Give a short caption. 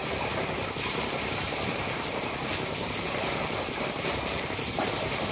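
Steady rush of water splashing into a backyard swimming pool.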